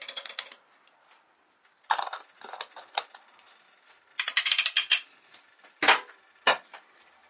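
Plastic measuring spoon scraping mustard out of a glass jar in short scratchy bouts, then two sharp knocks as the spoon is tapped against the rim of an enamelled pot.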